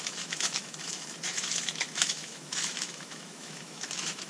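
Fishing-jig packaging crinkling and clicking in the hands as it is handled and opened, in short irregular crackles.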